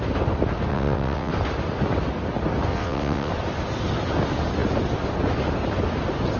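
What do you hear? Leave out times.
Steady rush of wind buffeting the microphone over the low running rumble of an express train, heard from an open door of a moving coach as it crosses a steel truss bridge.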